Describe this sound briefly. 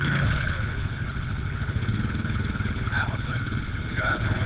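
Off-road engines of a side-by-side UTV and nearby ATVs running in a mud hole, a steady engine drone with a few short rises in pitch.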